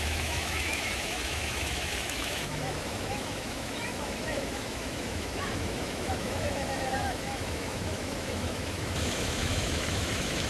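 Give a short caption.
Steady rushing of water pouring out of waterslide exits into a splash pool, with background voices of people and children.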